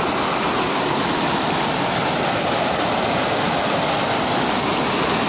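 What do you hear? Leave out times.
Water rushing steadily over granite bedrock in a small waterfall cascade.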